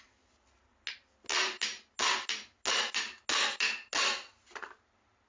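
Hammer striking the end of a gear shaft seated in a blind bearing packed with paper: a few light taps, then about ten sharp, ringing metal blows about three a second. The blows force the packed paper into the bearing bore so the pressure lifts the damaged bearing out of a scooter transmission cover.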